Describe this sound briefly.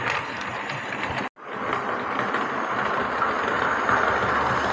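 Model trains running on the layout's track: the small electric motor's running noise with a patter of wheel clicks over rail joints.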